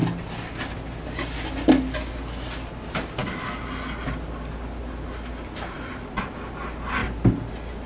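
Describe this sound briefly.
Wooden hive brood chamber box being handled and set down onto its wooden base.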